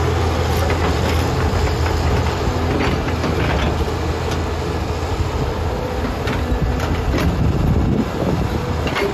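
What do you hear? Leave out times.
Caterpillar 320D2 hydraulic excavator's diesel engine running under load.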